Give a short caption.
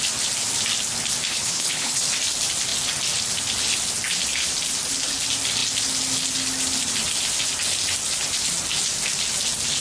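Rain falling on ceramic floor tiles: a dense, even hiss of drops splashing that starts abruptly.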